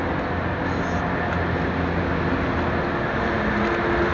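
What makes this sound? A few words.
motor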